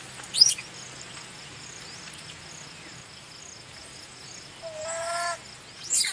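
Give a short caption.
Baby long-tailed macaque giving short cries that bend up and down, often two or three close together, typical of an infant begging to nurse. Sharp high chirps come between the cries.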